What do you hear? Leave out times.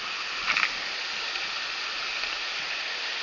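Shallow river riffle running over rocks: a steady rush of water.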